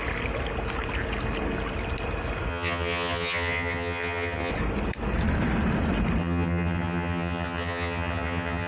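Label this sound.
wind and water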